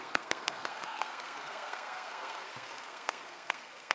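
Audience applause in a theatre, slowly dying down. Several sharp hand claps close to a stage microphone stand out in the first second.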